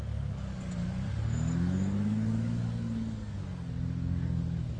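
Rock buggy's engine revving at close range. Its pitch climbs for about a second, holds, then drops back to a steady lower run near the end.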